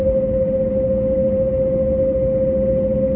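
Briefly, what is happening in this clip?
Cabin noise of an Airbus A321neo taxiing, with its Pratt & Whitney PW1100G geared turbofan engines at idle: a steady, pitched hum over a low rumble.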